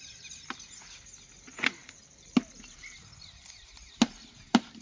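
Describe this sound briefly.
Sharp knocks, like wood being struck.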